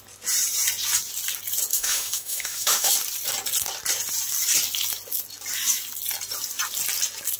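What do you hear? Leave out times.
A hand kneading and squeezing a soaked bread mixture in a stainless steel bowl, making irregular squishing and rustling noises.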